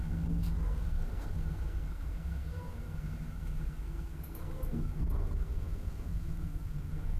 lippstadt, lippischer hof, elevator
the fascinating ans a little spooky sound of a hotel elevator driving up
soundmap nrw - social ambiences and topographic field recordings
29 September 2009, 18:56